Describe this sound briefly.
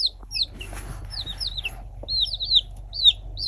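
Baby chicks peeping.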